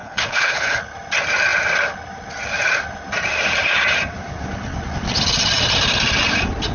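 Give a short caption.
A hand-held turning chisel cutting a spinning wooden spindle on a wood lathe.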